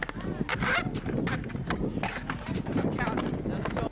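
Stunt scooter riding on a concrete skatepark: wheels rolling with clattering knocks and clicks, the sharpest about two seconds in, as the rider lands. Voices call out near the start.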